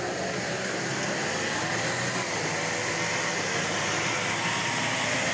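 Troller 4x4's engine running steadily as it crawls up a steep, rutted dirt track, its pitch wavering slightly, with a constant hiss over it.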